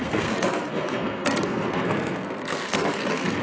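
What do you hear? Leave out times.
Many fireworks going off all over a city at once: a continuous mass of overlapping bangs and crackling.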